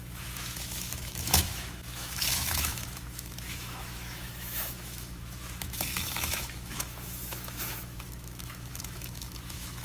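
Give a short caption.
Wet sponges full of soapy cleaning paste squeezed by rubber-gloved hands: repeated crackly, squishy squeezes of foam, with a few sharp clicks.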